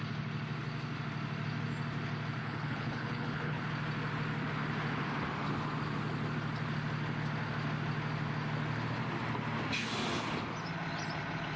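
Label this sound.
fire engine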